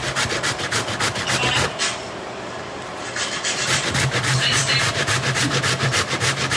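Cassava root scraped down a stainless steel box grater in quick, even strokes, about five a second, with a pause of about a second and a half partway through.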